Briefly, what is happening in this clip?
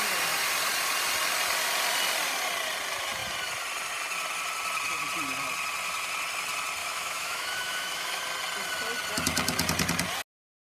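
Harbor Freight portable bandsaw running and cutting into a 6061 aluminum round billet.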